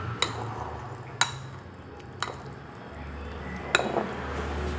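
A utensil clinking against a glass bowl of pancake batter off camera: four sharp clinks about a second apart, the last doubled, over a low steady hum.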